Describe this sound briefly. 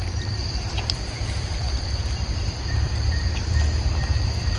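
Steady high-pitched insect chorus droning without a break over a low rumble.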